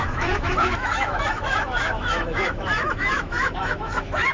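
A group of people laughing together in quick, repeated 'ha-ha' bursts: a led laughter-yoga exercise. The laughter fills a bus interior, with a steady low rumble underneath.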